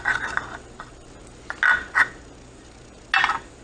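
Handling of a small black plastic project-box lid on a table: a flurry of light clicks, then two sharp plastic clacks close together about halfway through and one more a little later.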